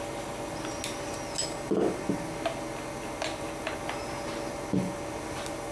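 Small metallic clicks and clinks of steel mandrel parts being handled, with two louder short knocks about one and a half seconds in and about four and a half seconds in, as an Allen key and then a small steel adapter are set down on a rubber mat.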